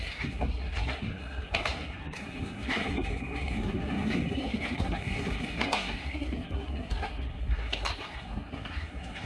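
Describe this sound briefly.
Indian Railways express train coaches rolling past, wheels clacking over rail joints above a steady low rumble, with a thin high whine at times.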